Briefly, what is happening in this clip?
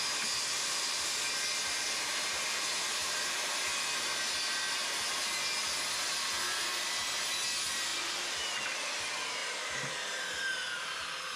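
Makita 5007F 7¼-inch, 15-amp corded circular saw running at full speed and cutting through 3/8-inch plywood.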